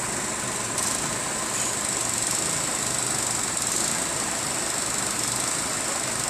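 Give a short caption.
Small petrol engine of a portable hydraulic rescue-tool power unit running steadily at a constant speed.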